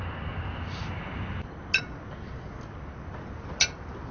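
Low steady background noise, then two sharp clinks of china, about two seconds apart.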